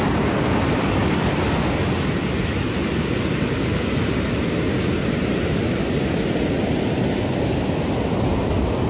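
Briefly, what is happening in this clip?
Ocean surf breaking on a sandy beach.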